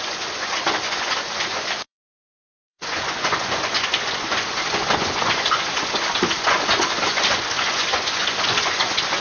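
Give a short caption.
Hail falling hard, hailstones striking the ground and hard surfaces as a dense, steady patter dotted with many sharp ticks.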